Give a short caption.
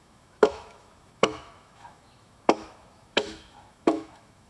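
An axe chopping branches off a felled log.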